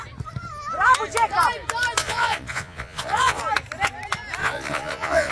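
Sideline crowd at a soccer match: several people talking and calling out over one another, with scattered sharp knocks and claps.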